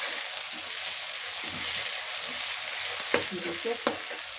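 Chopped onions sizzling in hot mustard oil in a kadhai, a steady frying hiss. They are being stirred, and the utensil clicks sharply against the pan three times in the second half.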